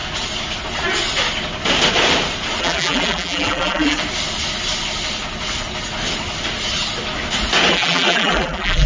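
Belt-driven chain link fence weaving machine running, its electric motor and wire-twisting mechanism making a steady clattering noise. About seven and a half seconds in there is a louder hissing burst, followed by a low rumble.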